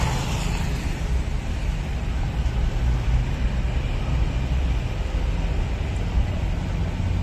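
Street traffic ambience: a steady low rumble of passing vehicles.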